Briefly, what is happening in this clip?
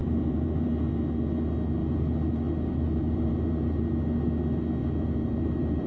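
Jet airliner cabin noise during the climb after takeoff: a steady roar of the engines and rushing air, with a steady low hum and a thin high whine running through it.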